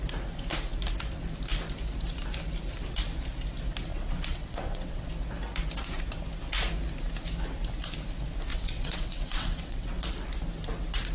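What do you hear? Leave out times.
Wood fire of logs and twigs burning in a fireplace, crackling with irregular sharp pops, a few of them much louder than the rest.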